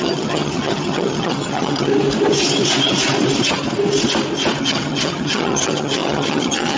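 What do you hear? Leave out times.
Power forging hammer striking a red-hot steel ring on the anvil in rapid, evenly spaced blows.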